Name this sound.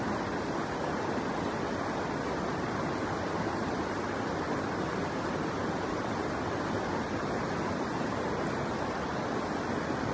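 river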